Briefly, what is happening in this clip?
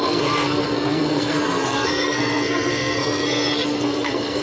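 Hydraulic pump and drive of a Metalhobi Hidromek H4 500 RC excavator running with a steady hum, as the boom and bucket dig gravel. High-pitched whines switch in and out as the controls are worked.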